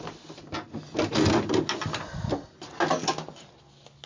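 Handling noise from a plastic computer case and its cables being worked loose and pulled out: a run of clicks, scrapes and rustles that dies away after about three seconds.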